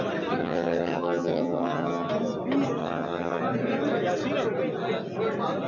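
Overlapping chatter of several people talking at once, with no single clear voice.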